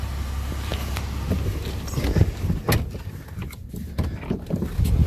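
A vehicle engine idling with a steady low hum, then a run of irregular knocks and clunks from about two seconds in, the loudest near the middle.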